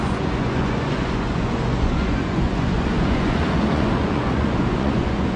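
Rough sea surf breaking, heard as a steady, unbroken rush of noise mixed with wind on the microphone.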